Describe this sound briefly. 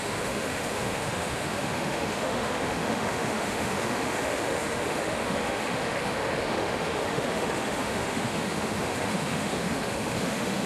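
Norfolk Southern freight train passing close, led by GE diesel locomotives.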